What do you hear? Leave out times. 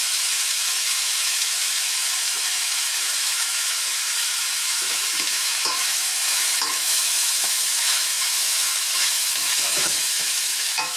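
Sliced cremini mushrooms and diced onion frying in rendered ham fat in a stainless steel sauté pan: a steady high sizzle.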